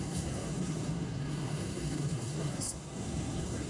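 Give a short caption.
Steel gears of a Chevy S-10 rear differential clinking and knocking as they are handled and lifted out of the axle housing: about a dozen irregular, sharp metal clinks over a steady low hum.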